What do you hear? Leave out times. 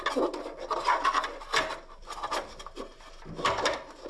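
Gloved hands working on the wiring inside an electric water heater's open terminal compartment: irregular clicks, rubbing and light knocks of plastic and wire.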